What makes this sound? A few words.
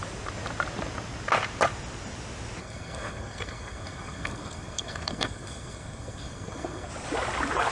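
snail shells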